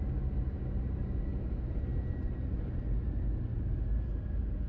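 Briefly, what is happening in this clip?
Car engine and road noise heard from inside the cabin while driving: a steady low rumble.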